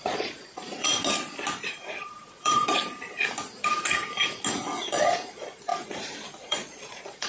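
A metal spoon clinking faintly against a glass as it scoops out the milk drink: a few light clinks, one of them leaving a brief ringing tone.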